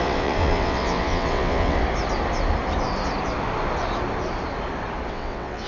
In the railway level crossing, Train traveling through, The weather is very hot
Zoom H6 MS+Rode NT4